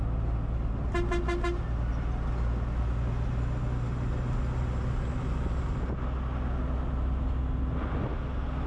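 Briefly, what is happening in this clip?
A Tata 1613c diesel truck running steadily on the road.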